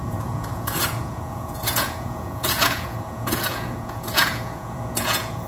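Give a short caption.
Hand pruning shears snipping through small branches.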